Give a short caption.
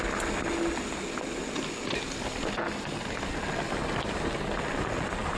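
Steady wind rush on the microphone of a mountain bike rider's camera while riding a trail.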